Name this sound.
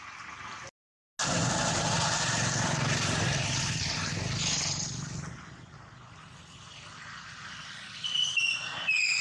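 monkey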